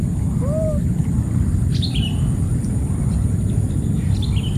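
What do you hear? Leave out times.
Birds calling in short, scattered chirps and whistles over a steady low rumble and a continuous high-pitched drone.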